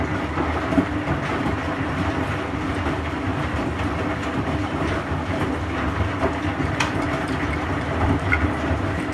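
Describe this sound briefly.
Bendix 7128 washing machine turning its drum to tumble the load, the motor humming steadily with light clicks and knocks.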